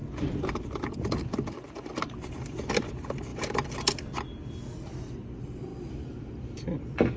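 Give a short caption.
Small metallic clicks and clinks of hand tools and contactor parts being handled while the wires are moved over one by one to a replacement contactor on a Frymaster fryer.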